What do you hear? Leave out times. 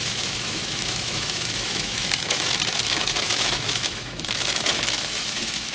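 Heavy rain pelting a car's roof and windshield, heard from inside the cabin while driving: a dense, steady hiss with a few sharper knocks here and there.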